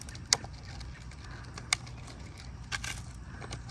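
Sharp plastic clicks from a Stihl AutoCut 25 string trimmer head being put back together after reloading its line. There are two single clicks, then a few quick ones near the end.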